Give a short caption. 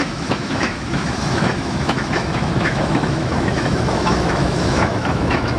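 GWR Castle Class steam locomotive working.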